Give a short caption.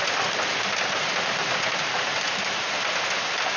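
Heavy thunderstorm rain falling in a dense, steady patter of drops.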